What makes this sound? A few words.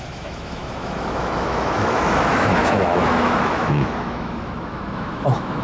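car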